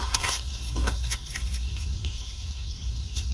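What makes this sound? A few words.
paper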